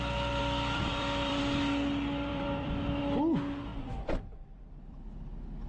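Tow truck running on the road, heard from inside the cab: engine and road noise with a steady whine. Just before three and a half seconds in there is a short falling tone, then a sharp click, and the whine stops and the sound drops.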